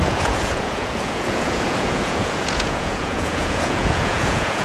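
Steady wind buffeting the microphone over the noise of surf on a beach, with a restless low rumble.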